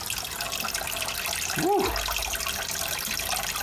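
Steady trickling and splashing of aquarium water, the filter's outflow stirring the tank surface. A short voiced "woo" cuts in about halfway through.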